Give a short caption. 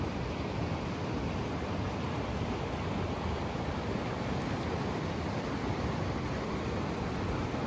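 Rushing river water, a steady, unbroken noise.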